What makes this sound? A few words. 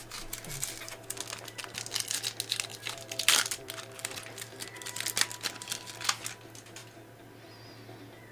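card pack wrapper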